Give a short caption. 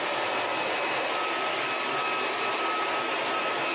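A small motor-driven fan or blower running steadily.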